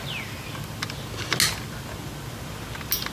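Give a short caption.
Sharp plastic clicks of RC car wiring connectors being handled and plugged together.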